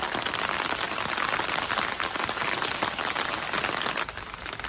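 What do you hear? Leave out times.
Light rain pattering, a dense fine crackle of drops.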